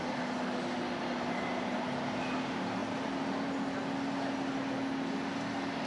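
Steady din of a busy indoor exhibition hall, with a continuous low hum that stops near the end.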